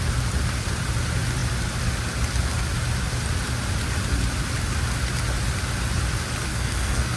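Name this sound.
rain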